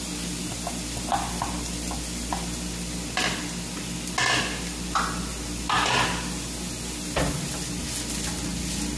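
Silicone spatula stirring and scraping diced mushrooms and onion around a frying pan, a series of short knocks and scrapes against the pan, loudest around the middle, over a light sizzle of frying in olive oil.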